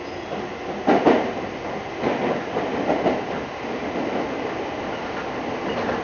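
Toei Shinjuku Line subway train running through a tunnel, heard from inside the car: steady running noise, a loud clatter of wheels over rail joints about a second in, and a few more knocks a second or so later.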